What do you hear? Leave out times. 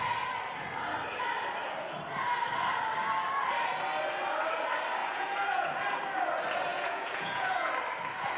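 A basketball being dribbled on a gym's hardwood floor, among the voices of players and spectators, echoing in a large hall.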